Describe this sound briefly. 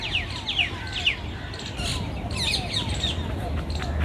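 Birds calling: a run of short, quickly falling chirps repeating over and over, above a steady low hum.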